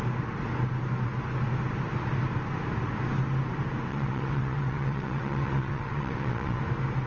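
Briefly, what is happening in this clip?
Steady road noise heard inside the cabin of a car driving through a highway tunnel: an even rumble of tyres and engine with a constant low hum, unchanging throughout.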